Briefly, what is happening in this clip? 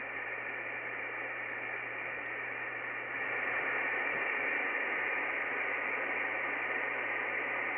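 Icom IC-R8500 communications receiver in upper-sideband mode hissing with band noise as it is tuned slowly across the 2 m satellite downlink. Thin whistling tones glide up and down through the hiss and hold steady for a moment as signals are tuned across.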